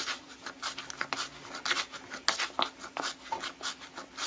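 Hands kneading soft yeast dough in a plastic bowl: an irregular run of soft slaps, clicks and rubs as the dough is pressed, folded and pushed against the bowl.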